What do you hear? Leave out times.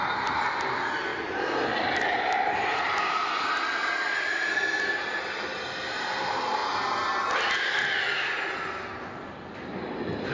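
Several pigs screaming in long, overlapping, wavering calls inside a CO2 stunning lift.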